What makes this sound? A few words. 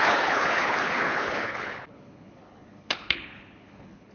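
applause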